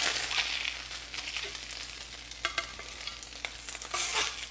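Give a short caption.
Butter and bacon grease sizzling steadily in a cast iron skillet as pan-fried walleye is lifted out.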